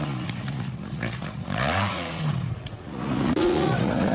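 Dirt bike engine revving up and down in bursts. The sound changes abruptly about three and a half seconds in and becomes louder.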